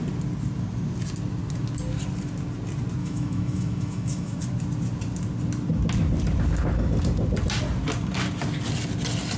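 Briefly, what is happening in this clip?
Scattered small clicks, taps and rustles of painting supplies being handled on a tabletop, with a faint steady hum underneath.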